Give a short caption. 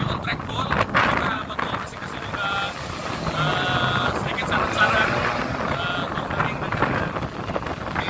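A man talking, with wind buffeting the microphone throughout.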